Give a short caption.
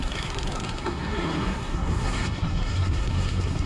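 Mountain bike being ridden from grass onto concrete: a low rumble of tyres and bike with a few sharp clicks and rattles from the frame and parts.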